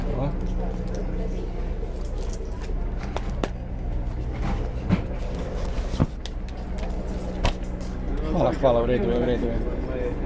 Island Hvar, helicopters above Stari Grad - low flight
poeple in the street and cafes, crickets, helicopters